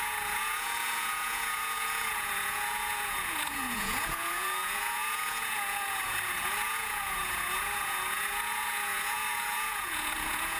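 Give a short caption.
Onboard sound of an open-wheel dirt-track race car's engine at racing speed. Its pitch climbs along the straights and drops sharply into each turn, over and over.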